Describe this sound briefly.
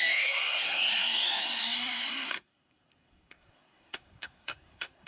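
Cordless drill with a magnetic quick-change bit holder running a long screw in wood.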